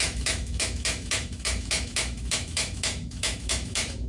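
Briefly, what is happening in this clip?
Chiropractic Activator adjusting instrument firing against the neck.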